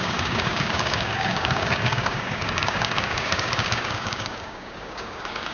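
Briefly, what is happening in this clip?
Hornby OO-gauge Class 50 model diesel and its coaches running round a model railway layout: the loco's electric motor hums and the wheels rattle over the track.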